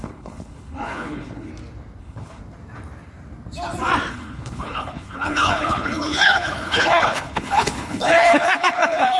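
Men shouting and calling out during a football game, getting louder and more crowded from about halfway through, with a few short thuds like the ball being kicked. A low rumble on the microphone stops near the end.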